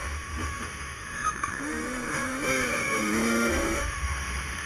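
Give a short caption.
Motocross dirt bike engine, heard from the bike itself, revving up and falling off over and over as the throttle is worked and gears change.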